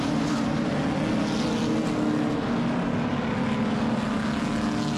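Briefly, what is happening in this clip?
Stock cars racing around a short oval, a steady engine drone from the pack.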